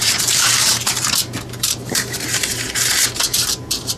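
Paper cupcake liners crinkling and rustling in irregular bursts as they are peeled apart from a stack and pressed into the cups of a muffin tin.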